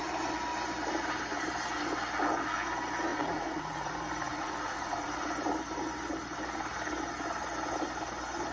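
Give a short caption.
Small two-seat helicopter's engine and rotor running steadily in a low hover. It is overpitched at the limit of its power and settling toward the water, with an RPM sag that is said to be audible as a sign of power required exceeding power available.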